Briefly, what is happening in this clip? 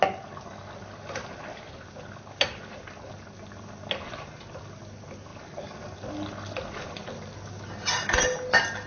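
Wooden spatula stirring a simmering curry in a wok and knocking against the pan: a few single knocks.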